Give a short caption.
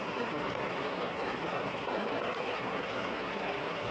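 Steady rushing noise of running water, with a few faint clicks over it.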